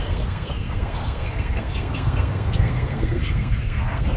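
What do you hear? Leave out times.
Mute swan cygnets peeping: repeated short, thin chirps in little runs, over a steady low rumble.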